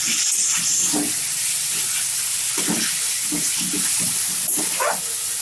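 Marinated chicken pieces sizzling in hot mustard oil and spice paste in a metal kadai, stirred with a metal spatula that scrapes the pan in short repeated strokes, with one sharp clink of metal on metal a little before four and a half seconds in.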